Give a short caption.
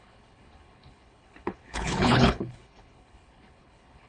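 Deco mesh being cut and handled on a work table.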